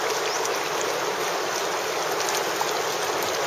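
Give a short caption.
Rushing white-water river rapids: a steady, dense wash of water that swells louder now and then.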